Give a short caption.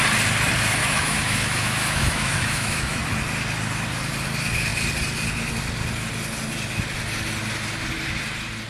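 A 5-inch gauge live-steam model Duchess class locomotive with two cylinders running along a riding track: a steam hiss and exhaust mixed with wheel and rail noise, under a low pulsing.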